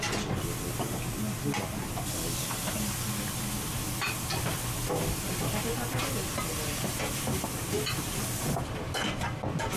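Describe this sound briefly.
Metal pots, bowls and utensils clattering and clinking as they are washed at a galley sink, over the hiss of running water.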